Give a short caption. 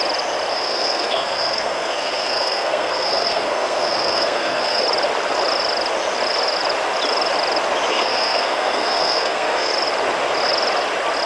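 Wild bush ambience.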